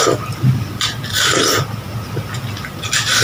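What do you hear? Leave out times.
Biting into a slice of juicy watermelon.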